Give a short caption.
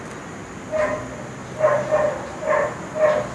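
An animal calling.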